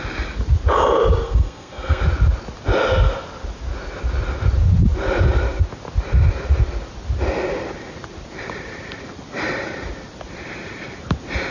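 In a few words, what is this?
breathing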